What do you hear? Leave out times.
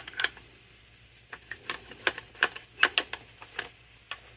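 Irregular clicks and clinks of small metal carburetor parts and hand tools being handled, with a few sharper taps standing out among lighter ticks.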